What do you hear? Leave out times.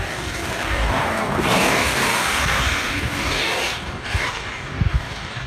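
Traxxas T-Maxx RC monster truck's electric motor and spur-and-pinion gears whining, the pitch rising and falling as the truck speeds up and slows over several runs, with scattered clicks. The owner suspects a gear mesh that is too tight, with the pinion pressed hard against the spur gear.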